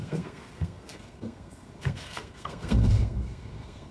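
Small plastic clicks and rustles of cosmetic tubes being handled in a makeup bag, with one louder thump about three seconds in.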